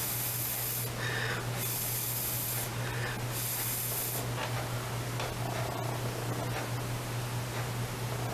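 Three puffs of breath, each about a second long, blown onto nail polish floating on a cup of water to dry the film before the nail is dipped.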